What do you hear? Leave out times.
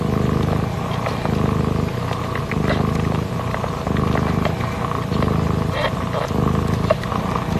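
Siberian mother cat purring steadily at close range while lying with her newborn litter just after giving birth.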